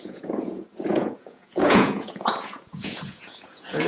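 A person's voice making about five short groaning sounds in a row, without words, during a side-lying chiropractic spinal adjustment.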